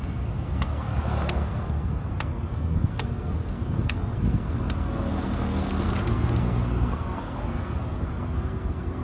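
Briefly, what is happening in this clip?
A large knife cutting into the husk of toddy palm fruit, heard as scattered sharp clicks and chops. Under it runs a steady low rumble of street traffic that swells a few times.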